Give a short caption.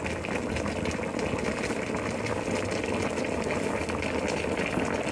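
Coconut milk simmering in a stainless steel pot around wrapped taro-leaf parcels: a steady bubbling with fine crackling.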